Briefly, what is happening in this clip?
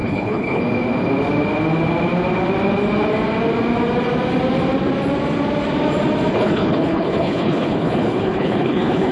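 Moscow Metro train pulling out of the station.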